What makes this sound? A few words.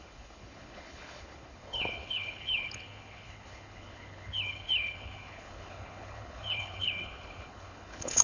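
bird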